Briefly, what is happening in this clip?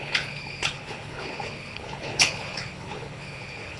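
A child chewing chicken satay, quiet mouth sounds with a few irregular soft clicks and smacks.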